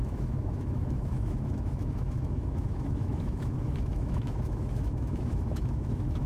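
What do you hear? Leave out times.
Steady loud low rumbling noise with a few faint ticks.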